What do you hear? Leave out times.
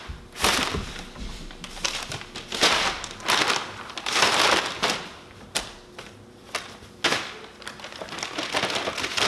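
Large sheets of brown kraft paper crinkling and rustling in repeated loud, irregular bursts as kittens pounce on, run across and slide on them.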